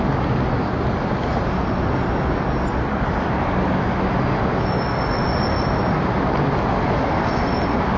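Busy city street traffic: a steady wash of passing cars and taxis with a low rumble. A faint high whine rises out of it for about a second, roughly halfway through.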